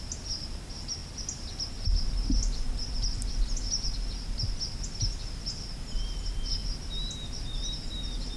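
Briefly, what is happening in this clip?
Evening crickets trilling in a steady, high-pitched chorus, with a low rumble underneath.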